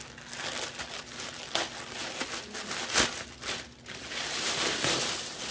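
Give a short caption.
Clear polyethylene packaging bag crinkling in irregular stretches as it is handled and pulled open, with quieter gaps between.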